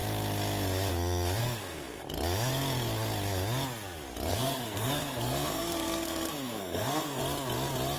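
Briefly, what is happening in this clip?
Neo-Tec NH843 chainsaw, a two-stroke clone of the Husqvarna 543 XP, running at high revs as it cuts through logs. Several times its pitch drops and climbs back as the throttle is eased off between cuts and squeezed again.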